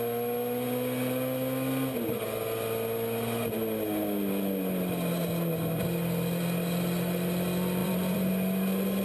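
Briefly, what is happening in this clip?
Honda CRX race car's four-cylinder engine heard from inside the car at racing speed.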